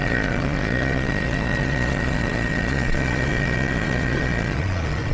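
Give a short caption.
ATV engine running steadily under way.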